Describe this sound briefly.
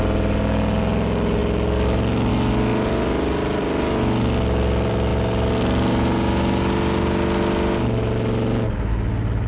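1986 Chevy Suburban's 454 big-block V8 with headers and true 3-inch dual exhaust under repeated hard acceleration.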